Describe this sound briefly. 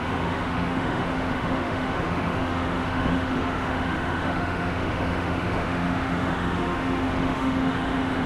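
Tsukuba Express TX1000 series electric train running at speed, heard from inside the car: wheel-on-rail rumble with steady, even-pitched tones from the Toshiba two-level IGBT inverter and traction motors.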